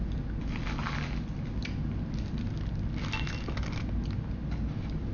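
Takeout food packaging crinkling and rustling as it is handled, in two noisy spells, about half a second in and again past the middle, with a few light clicks in between.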